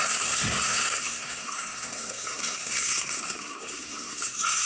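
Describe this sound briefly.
Small electric motors and plastic gearboxes of battery-powered toy train engines whirring and rattling as two engines push nose to nose against each other on plastic track.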